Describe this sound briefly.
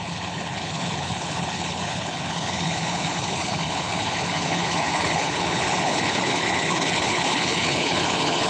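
Kubota DC-93 combine harvester running while it harvests rice.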